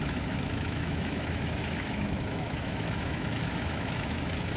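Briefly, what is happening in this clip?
Several antique farm tractor engines running steadily together, a dense low rumble with no change in level, with people's voices faintly mixed in.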